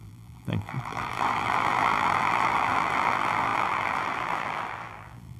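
Audience applauding. It swells about half a second in, holds steady, then dies away shortly before the end.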